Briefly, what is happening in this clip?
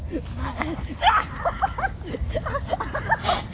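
A young husky-mix dog yipping and whining in play, mixed with a boy's high-pitched laughter, in short rising-and-falling bursts.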